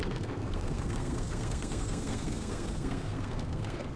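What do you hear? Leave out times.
Steady low rumble of wind buffeting the camera microphone while riding, with scattered small clicks and ticks over it.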